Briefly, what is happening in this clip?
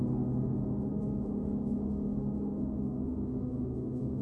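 A 39-inch Nepalese wind gong, kept going with a hard rubber ball mallet, sounds a sustained, dense wash of many overlapping low tones at a steady level.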